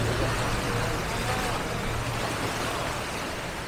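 Passenger ferry under way: a steady low engine hum beneath a rush of water and wind, with faint voices of people on deck. The whole sound slowly fades down in the second half.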